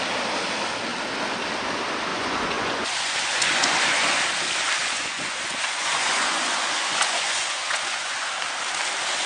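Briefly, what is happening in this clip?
Rough sea surf breaking on the shore and rocks, with wind noise on the microphone. The noise changes abruptly several times where short clips are joined.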